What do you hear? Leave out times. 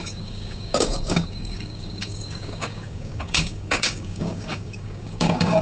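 Stainless steel pot and utensil clinking and knocking, with water sloshing, as cut bitter gourd pieces are handled in water in the pot.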